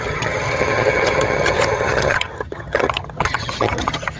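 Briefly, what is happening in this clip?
Skateboard on concrete.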